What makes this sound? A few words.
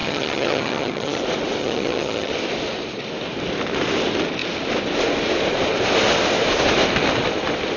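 skis on snow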